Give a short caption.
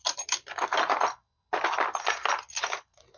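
Metal hand tools clattering and clinking as they are picked out of a tray and set into a plastic toolbox, in several bursts.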